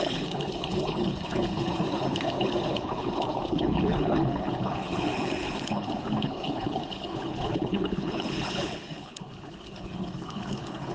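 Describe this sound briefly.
Scuba diving heard underwater: a diver's exhaled bubbles gurgling and churning steadily.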